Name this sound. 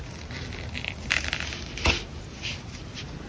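crochet hook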